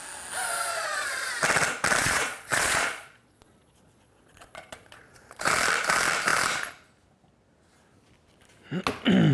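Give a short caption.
Cordless drill driving screws down through a wooden top rail into the sawhorse legs. There are two main runs.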